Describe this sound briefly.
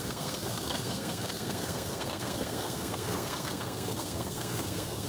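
Motorboat running at speed: a steady engine drone mixed with wind buffeting the microphone and water rushing past the hull.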